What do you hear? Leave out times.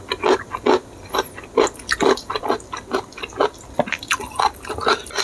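Close-up eating sounds: a person chewing chicken in spicy rica-rica sauce with rice, eaten by hand, with many quick wet mouth clicks.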